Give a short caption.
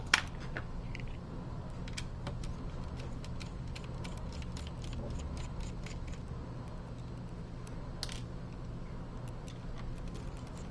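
Small screwdriver working screws out of a laptop's fan and heatsink: a run of light, irregular metallic clicks and ticks.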